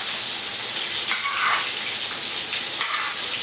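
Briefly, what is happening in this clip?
A steady sizzling hiss from cooking on a lit gas stove.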